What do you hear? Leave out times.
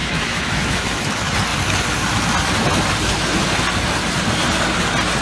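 OO gauge model trains running along the track.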